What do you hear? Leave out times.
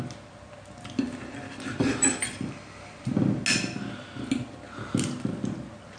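Knife and fork working on a plate, cutting food: metal scraping and clinking against the plate.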